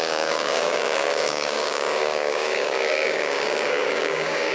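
Several 500cc single-cylinder speedway bikes racing on a dirt track, their engines running hard together in a steady note made of several overlapping pitches.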